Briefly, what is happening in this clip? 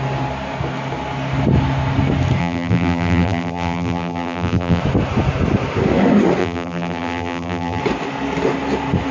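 Electric table fan running steadily under the rustling and scraping of a plastic-wrapped cardboard shipping box being handled.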